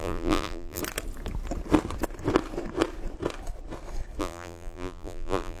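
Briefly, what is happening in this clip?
A person biting and crunching through a block of frozen matcha ice, a dense run of crisp cracks as the ice breaks between the teeth, with chewing in between.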